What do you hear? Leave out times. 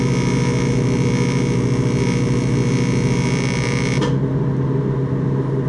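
AC TIG welding arc from a Miller Econotig on aluminum.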